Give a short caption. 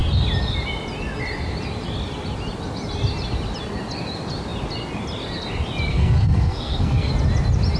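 Birds singing: many quick chirps and trills, some falling in pitch, over a steady hiss.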